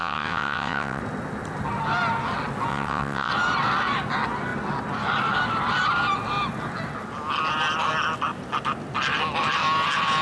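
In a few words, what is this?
goose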